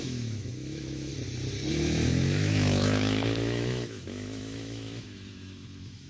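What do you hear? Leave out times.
Yamaha Warrior 350 ATV's single-cylinder four-stroke engine being ridden around.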